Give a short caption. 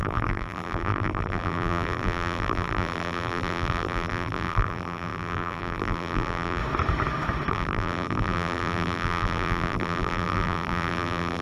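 Ski-Doo Expedition 900 ACE snowmobile's three-cylinder four-stroke Rotax engine running under way, with track and wind noise.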